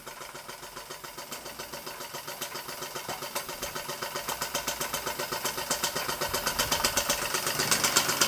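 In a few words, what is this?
model steam engine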